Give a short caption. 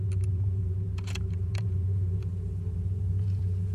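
Vehicle engine idling, a steady low hum.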